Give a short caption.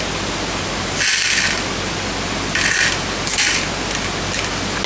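Small, hard clay rice grains rattling as they are tipped from a metal spoon into a miniature wok, in several short spills, with a few sharp clicks.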